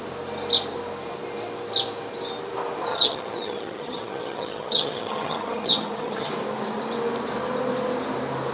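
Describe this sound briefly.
Birds chirping.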